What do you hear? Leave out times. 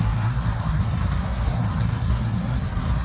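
A steady low mechanical hum over a faint outdoor hiss.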